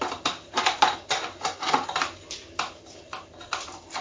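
A quick, irregular run of light clicks and knocks from metal and plastic parts as the slide is worked back onto a Paslode IM350 framing nail gun during reassembly.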